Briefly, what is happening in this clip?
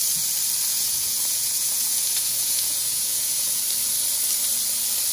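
Lamb cutlets sizzling on the hot grill of a gas barbecue: a steady hiss of fat and juices cooking, with a few faint crackles and pops.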